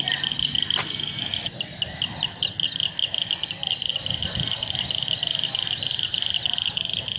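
Insects chirping: a steady high-pitched chorus of rapid pulses over a low background rumble.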